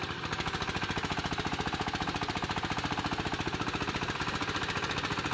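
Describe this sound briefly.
Single-cylinder diesel engine of a công nông farm cart chugging loudly with rapid, even exhaust beats as it works hard under load.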